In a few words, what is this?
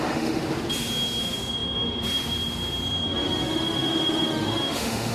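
machine buzzer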